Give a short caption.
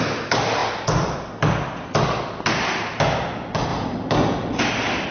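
Tap shoes striking a wooden floor in a continuous rhythmic warm-up pattern.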